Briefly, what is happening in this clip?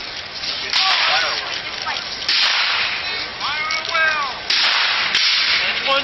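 Black-powder rifle muskets firing blanks in a skirmish, about seven sharp cracks at irregular intervals, each with a short fading tail.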